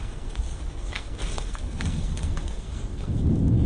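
Crackling of twigs and rustling of leaves, with footsteps on the forest floor, as people push through dense undergrowth. There are many short snaps throughout, over a steady low rumble that grows louder near the end.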